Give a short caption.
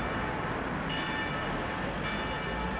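Bells ringing.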